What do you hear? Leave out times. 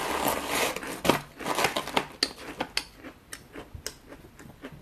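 A KaKa shrimp chip being bitten and chewed.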